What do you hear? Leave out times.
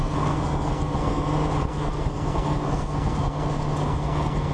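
1995 Ford F150's 302 V8 exhaust droning steadily as the truck cruises at an even speed, picked up close to the exhaust by a camera mounted low on the truck's side.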